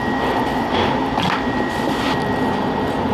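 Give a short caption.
Kitchen knife cutting tuna on a wooden cutting board: a few sharp knocks as the blade meets the board, over a steady background hum with a faint high whine.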